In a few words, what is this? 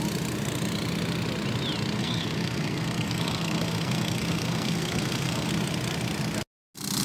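engine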